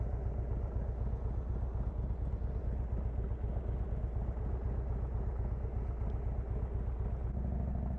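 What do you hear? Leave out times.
Harley-Davidson Road King Classic's V-twin engine running steadily under way, heard from on the bike.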